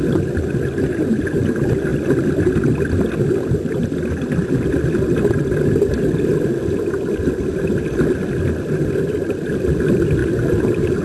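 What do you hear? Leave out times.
Steady muffled underwater rumble picked up through a camera's waterproof housing, with air from surface-supplied sea-walk diving helmets bubbling out into the water.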